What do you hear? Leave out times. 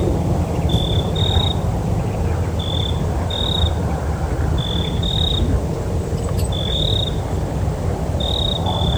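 A cricket chirping.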